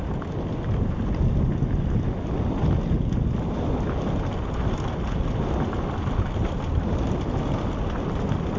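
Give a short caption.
Wind buffeting the microphone of a helmet-mounted action camera on a mountain bike rolling down a loose gravel track, a steady low rumble, with the tyres crunching over the stones beneath it.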